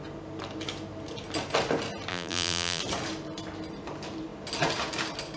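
Pizza cutter wheel rolling through a thin, crisp-baked tarte flambée crust, a faint crunching crackle in several short passes: the sound a properly crisp base should make when cut.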